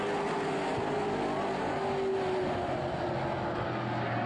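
Several stock-car engines running hard as a pack of race cars laps the oval. The engine pitch holds steady with slight rises and falls.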